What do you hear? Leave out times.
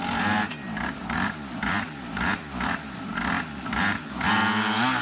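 Small motorbike engine fitted to a mobility scooter being started: a few short bursts.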